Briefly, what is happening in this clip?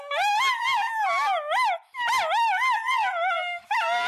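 Small dog howling in long, high, wavering notes, several in a row with short breaks between them, like singing.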